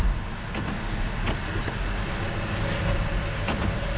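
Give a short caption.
Steady rumble of a car driving on a wet street, heard from inside the cabin: engine and tyre noise on wet pavement.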